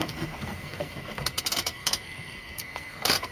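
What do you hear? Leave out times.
Scattered clicks, knocks and rustles of handling inside a Cessna 185 floatplane's cockpit while it is readied for engine start, the engine still off.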